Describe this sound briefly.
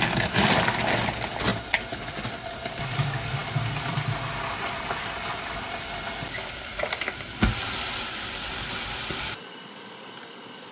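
Kitchen tap running in a steady rush into a plastic bowl as mung bean sprouts are rinsed. After a cut, bean sprouts stir-fried in a saucepan.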